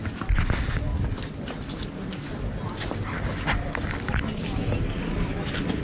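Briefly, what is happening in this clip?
Footsteps on stone paving, a run of short irregular taps.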